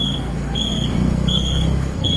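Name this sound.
whistle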